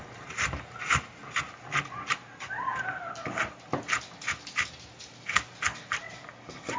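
Chef's knife dicing carrots on a plastic cutting board: a run of sharp chops, about two a second.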